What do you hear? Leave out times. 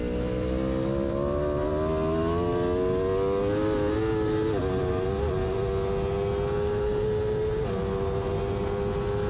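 Aprilia Tuono V4 X's V4 engine running at full throttle on track, heard onboard over heavy wind rush. Its pitch climbs steadily in third gear.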